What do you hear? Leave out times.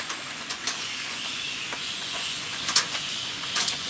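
Wooden rolling pin working puri dough on a flat board.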